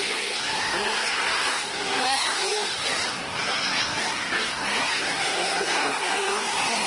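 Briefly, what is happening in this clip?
High-revving .21 nitro engines of several 1/8-scale RC buggies racing. Their high-pitched whines overlap and keep rising and falling as the cars accelerate and back off around the track.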